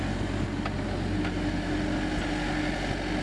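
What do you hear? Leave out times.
Case 580 Super M backhoe's four-cylinder diesel engine running steadily.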